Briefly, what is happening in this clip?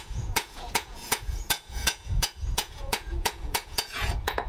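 Hand hammer striking a leaf-spring steel cleaver blank on a small post anvil.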